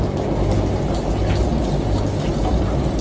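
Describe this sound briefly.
Front-loading washing machine in its wash cycle, the drum turning wet laundry: water sloshing over a steady low motor hum, with small ticks and splashes.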